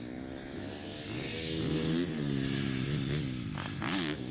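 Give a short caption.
2022 KTM 450 SX-F Factory Edition motocross bike's single-cylinder four-stroke engine being ridden hard, its pitch rising and falling over and over as the rider opens and closes the throttle. A few sharp knocks cut through along the way.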